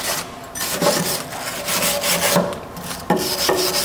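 A hand tool scraping back and forth over a freshly welded steel radiator bracket, in several rough strokes with short pauses between them.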